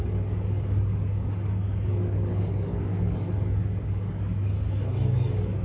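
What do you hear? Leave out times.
A steady low hum that does not change in pitch or level, with a couple of faint ticks.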